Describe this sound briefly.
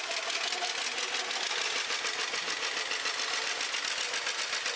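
John Deere 50's two-cylinder engine running with a steady, even putt-putt as the tractor drives.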